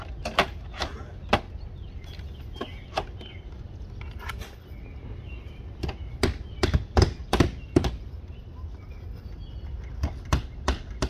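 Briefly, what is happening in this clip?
Hand hammers driving nails along the top edge of vinyl siding panels into the wall, in quick runs of sharp strikes with short pauses between nails.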